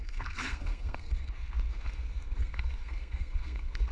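Seawater sloshing and splashing right against a mouth-mounted GoPro as a bodyboarder paddles, with a steady low rumble of water buffeting the camera housing. A splash comes about half a second in, with scattered drip-like ticks after it.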